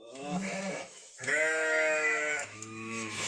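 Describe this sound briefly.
Sönmez sheep, ewes and lambs, bleating.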